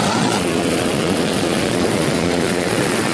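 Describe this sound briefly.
Water rushing and splashing through gaps in an old concrete dam, a steady churning rush.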